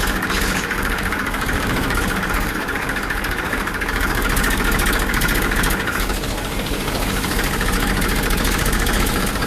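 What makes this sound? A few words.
motor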